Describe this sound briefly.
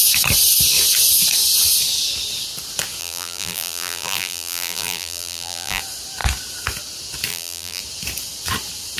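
Baby octopus sizzling on a hot flat stone, a dense steady frying hiss.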